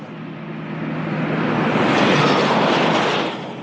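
A road vehicle driving past, its engine and road noise building for about two seconds, peaking around two and a half seconds in, then fading away.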